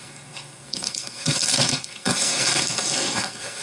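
Several sharp clicks from a box cutter, its slider clicking as the blade is run out, followed by a softer scrape of the blade and hand against a cardboard shipping box.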